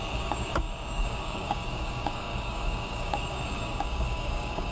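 Windshield wire cut-out winder, turned by a cordless drill, pulling its cutting wire slowly through the urethane bead: light, regular clicks about twice a second over a steady hiss.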